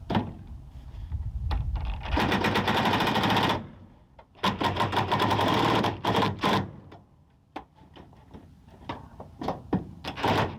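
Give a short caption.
DeWalt 20-volt XR cordless impact driver hammering screws through a K-style gutter into the fascia.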